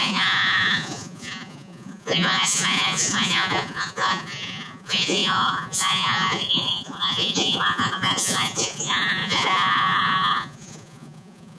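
A woman whispering close to the microphone in several phrases, with a short pause about one and a half seconds in, falling silent about a second before the end.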